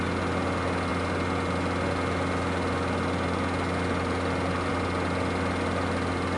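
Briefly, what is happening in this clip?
8mm film projector running: a steady mechanical whir with a constant low hum that does not change.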